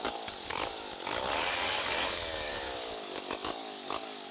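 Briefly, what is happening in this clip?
Stihl 070 two-stroke chainsaw ripping lengthwise through a log under load.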